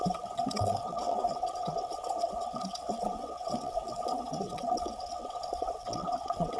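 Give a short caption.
Underwater sound picked up by an Insta360 X3 sealed in its dive case: muffled water noise with a steady two-note hum, scattered small clicks and crackles, and uneven low rumbles.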